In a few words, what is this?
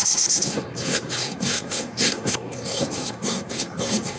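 sandpaper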